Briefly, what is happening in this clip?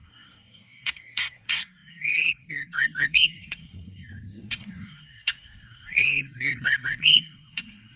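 White-rumped shama calling in short bouts: sharp dry clicks, often two or three together, the 'ketrekan' call, mixed with brief high whistled notes that slide down.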